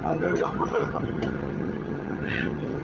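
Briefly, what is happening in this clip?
Steady running noise of a moving passenger train heard inside the carriage.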